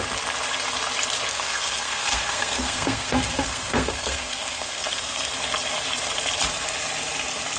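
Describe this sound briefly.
Marinated whole squid and minced garlic sizzling in hot oil in a stone-coated pot: a steady frying hiss with scattered sharp pops and knocks.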